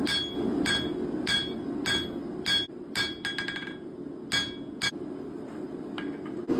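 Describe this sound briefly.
Rounding hammer striking a red-hot 3/16 by 3/4 inch steel flat bar on an anvil to smooth a forged leaf.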